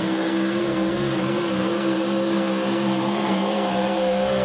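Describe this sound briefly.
Modified 4x4 pulling truck's engine at full power dragging a weight-transfer sled.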